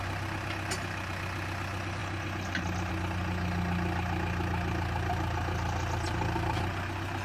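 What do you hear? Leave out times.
JCB 3DX backhoe loader's diesel engine running steadily as the machine works.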